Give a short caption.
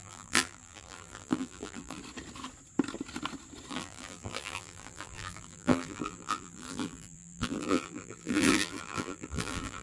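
Irregular crackling and rustling with sharp clicks, like dry material being handled, scraped or torn by hand, with a faint low hum at times.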